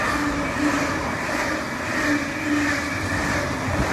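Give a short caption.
Sydney Trains double-deck electric train running through the station.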